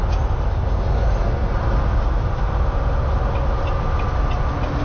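Inside the cab of a Volvo semi-truck cruising at highway speed: a steady low rumble of engine and road noise. A faint steady hum joins in near the end.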